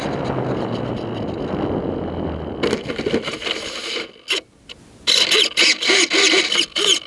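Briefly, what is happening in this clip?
RC airplane's motor and propeller heard from a camera mounted on the plane, with wind on the microphone.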